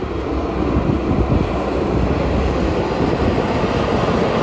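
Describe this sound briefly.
Train wheels squealing.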